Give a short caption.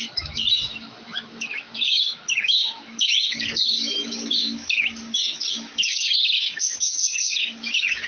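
A flock of budgerigars chirping and chattering, many high calls overlapping without a break.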